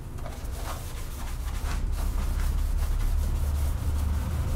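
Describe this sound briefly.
Blue shop towel wetted with brake cleaner rubbing around a freshly honed cylinder wall of a 5.3 LS V8 block, faint wiping strokes over a low steady hum.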